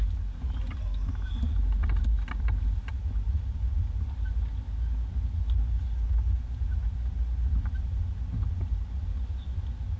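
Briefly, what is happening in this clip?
1991 Isuzu Trooper driving slowly along a rough dirt two-track, heard from inside the cab: a steady low engine and drivetrain rumble with scattered knocks and clicks.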